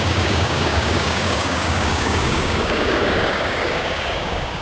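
Water pouring over a small concrete weir in a stone-lined channel: a steady rushing splash that eases slightly near the end.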